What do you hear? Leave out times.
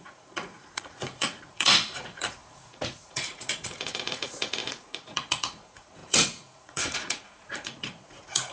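K'nex plastic rods and connectors being snapped together and set down on a wooden tabletop: irregular sharp clicks and taps, a few of them much louder than the rest.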